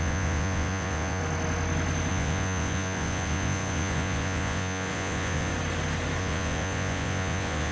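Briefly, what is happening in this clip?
ABG Titan 111 asphalt paver's diesel engine running steadily, a deep even hum with a thin high whine above it.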